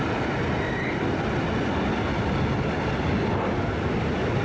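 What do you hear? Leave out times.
Freight train of container flat wagons rolling past at speed.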